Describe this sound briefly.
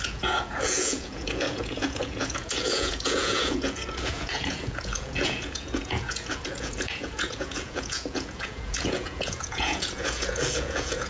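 Close-miked eating: slurping noodles and chewing with wet mouth sounds, in irregular bursts with clicks between them.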